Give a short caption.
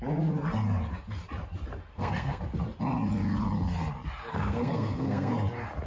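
English Springer Spaniels play-growling as they wrestle: low growls in repeated stretches with short breaks.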